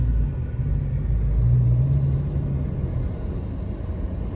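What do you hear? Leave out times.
A car engine rumbles at low revs while driving, its pitch wavering.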